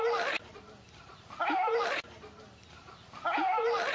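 A dog barking in three outbursts, each about half a second long and spaced about two seconds apart.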